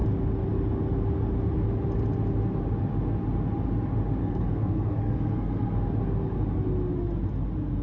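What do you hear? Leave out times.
Heavy truck's diesel engine running under way, with a steady low rumble and engine tone.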